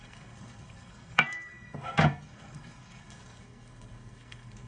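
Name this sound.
frying fish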